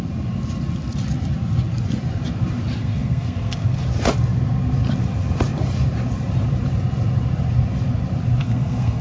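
A steady low rumble with a few faint clicks, the sharpest about four seconds in.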